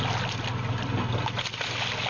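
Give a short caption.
Water splashing and lapping at the side of a boat as a hooked steelhead is played at the surface, over a steady low hum.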